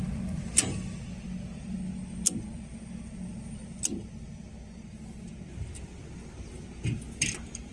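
Diesel generator engine running with a steady low hum, while circuit breakers on the control panel are snapped off with sharp clicks, about five in all, the last near the end as the cabinet door latch is worked.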